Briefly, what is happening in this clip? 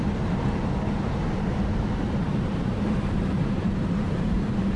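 Steady car cabin noise while driving: engine and tyre rumble on the road.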